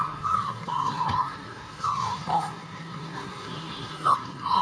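German Shepherd whimpering: about seven short, high whines, several falling in pitch, the loudest about four seconds in.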